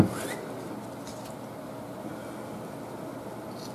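A single short thump about a quarter second in, as a paper card and scissors are handled on a wooden desk, followed by faint paper handling and quiet room tone.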